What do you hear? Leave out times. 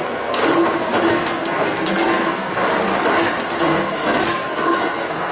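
E531 series electric train running, heard from inside its front cab car.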